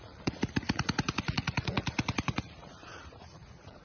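Paintball marker firing a rapid burst of about twenty shots at roughly ten a second, starting about half a second in and stopping after about two seconds.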